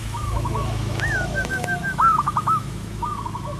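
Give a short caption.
Zebra dove (perkutut) cooing: several phrases in quick succession, each a run of short, quick notes, over a steady low hum.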